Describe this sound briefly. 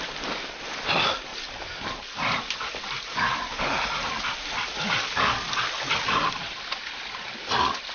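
A wild boar caught by a pig-hunting dog and being grabbed by a hunter, crying out again and again, with the dog's noises and scuffling over mud and scrub mixed in.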